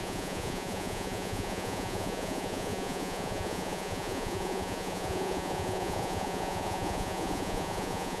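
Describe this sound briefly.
Owls hooting in the background.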